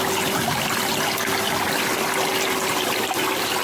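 Shallow channel water trickling and flowing steadily into a plastic-sheet fish trap, with a few faint ticks.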